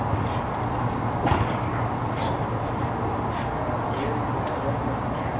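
Night insects trilling in one steady high-pitched tone, over a low steady background rumble, with a few faint ticks.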